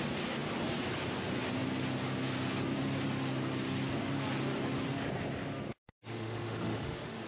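Motorboat running at speed: a steady engine hum under the rush of water and spray off the hull, with wind buffeting the microphone. The sound cuts out completely for a moment about five and a half seconds in, then resumes.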